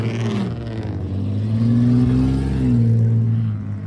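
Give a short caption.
Modified kaido racer cars rolling slowly past with their engines revved over and over, each rev rising and falling in pitch.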